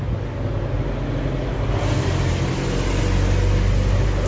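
A steady low engine-like drone, with a rushing hiss that builds from about halfway through.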